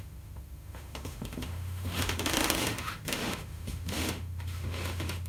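Rustling and scraping handling sounds with a few light knocks, made by a person stepping up to a wooden fortepiano and putting a hand on its lid. The noise comes in irregular bursts, loudest about a third of the way in, and dies away shortly before the end.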